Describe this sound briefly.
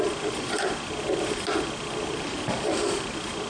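Socket head screws in a DeWalt 735 planer's gearbox being turned out with a long hex driver: rapid, uneven ticking and light metal scraping.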